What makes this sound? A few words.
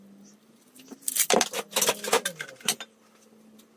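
ratchet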